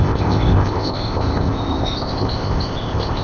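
Small birds chirping in short high notes, with a quick run of notes about one and a half seconds in, over a steady low rumble of outdoor background noise.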